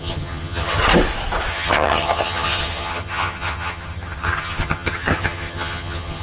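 Picture book being opened by hand, its pages turned and smoothed flat: scattered rustling and brushing of paper, the strongest about a second and one and a half seconds in.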